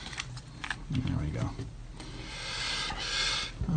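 A deck of tarot cards being cut and handled on a table: a few light taps, then a longer soft rustling slide as the cards rub against each other.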